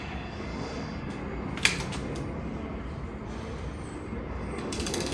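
Hand tools clinking against a cylinder head on an engine stand: one sharp metallic click about two seconds in, then a quick run of light clicks near the end, over steady shop background noise.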